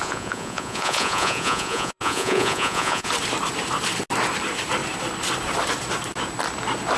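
Two giant schnauzer puppies panting and scuffling over a Jolly ball on gravel, with scattered clicks and knocks of paws, teeth and ball; the loudest knock comes about two seconds in.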